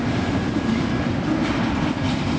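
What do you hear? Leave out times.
BNSF double-stack intermodal container train rolling past at close range: a steady, loud rumble of well cars and wheels on the rails, with the clickety-clack of wheels over the track.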